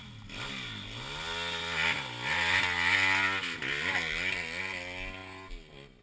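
Pit bike engine revving up and down as the bike pulls away, its revs rising and falling several times, then dropping away about five seconds in.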